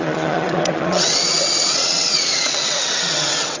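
Cordless drill driving a fine-thread wood screw into a knot in the wood without a pilot hole. Its motor whines steadily for about two and a half seconds from about a second in, the pitch rising a little and dipping before it stops.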